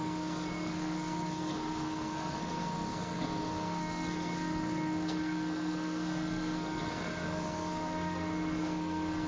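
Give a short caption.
Cement mixer truck's diesel engine running steadily, under the hiss of a water hose spraying the truck's chute and rear.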